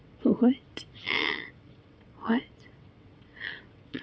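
A woman's soft, wordless vocal sounds: a few short murmurs and breathy exhales with pauses between them.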